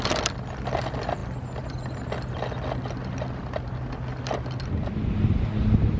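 Footsteps walking on grass, a short irregular click every few tenths of a second, over a steady low hum. About four and a half seconds in, the hum stops and wind rumbles on the microphone.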